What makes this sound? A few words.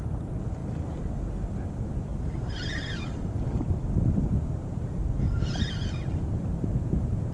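fishing reel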